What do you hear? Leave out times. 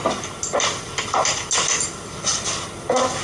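High-heeled shoes clicking on a hard floor with each step of a walk, one sharp click per step at an uneven pace.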